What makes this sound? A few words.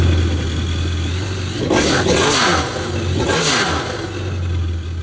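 watercraft engine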